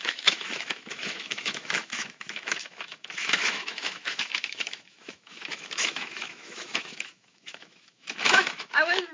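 Brown kraft-paper wrapping crinkling and tearing as a package is unwrapped by hand, in irregular rustles that pause briefly about seven and a half seconds in. A woman's voice starts near the end.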